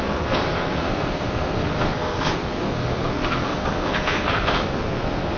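Plastic bag crinkling in irregular crackles as raw cacao powder is shaken out of it into a blender jar, over a steady low hum.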